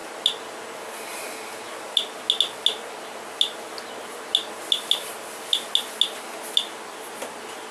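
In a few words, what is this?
Geiger counter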